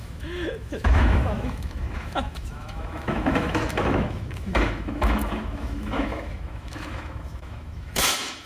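A heavy low thump about a second in, then a single sharp crack near the end, with faint voices murmuring in between.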